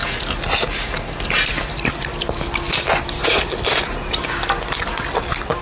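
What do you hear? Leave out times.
Close-up eating sounds: wet chewing and smacking of soft, gelatinous stewed goat-leg skin, with many irregular sticky clicks as pieces are bitten and pulled apart.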